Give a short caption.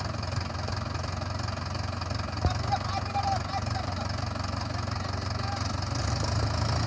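Mahindra tractor diesel engines running.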